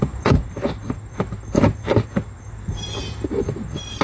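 A metal pry tool working the plastic push clips of a 2017 Nissan Altima's front wheel-well splash shield: a few sharp clicks and knocks, the loudest about half a second in, with a short squeak about two-thirds of the way through.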